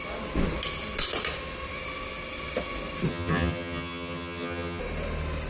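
Sharp metal clinks and a few dull knocks of a socket wrench and hand tools on a stripped Kia Rio engine block as its bolts are worked loose. The clinks bunch together about half a second in, and the knocks come near the middle, over a steady low hum.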